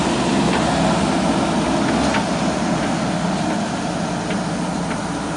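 JCB backhoe loader's diesel engine running steadily as the machine drives away, growing slowly fainter toward the end, with a few faint clicks and clanks.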